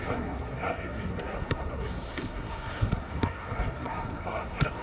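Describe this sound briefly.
Shouted calls from players on a youth football pitch, short raised voices carrying across the field over a steady outdoor noise bed.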